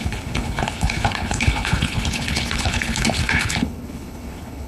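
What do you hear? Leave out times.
A spatula stirs a wet egg, sugar and oil mixture in a glass bowl, making quick squelching, sloshing strokes with clicks and taps against the glass.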